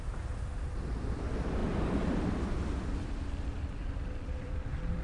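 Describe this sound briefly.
A steady rushing noise with a deep rumble and a faint held low tone underneath, starting suddenly.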